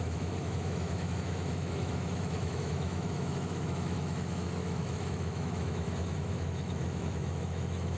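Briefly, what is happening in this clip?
Truck engine running steadily at cruising speed, heard from inside the cab as a deep, even drone mixed with road noise.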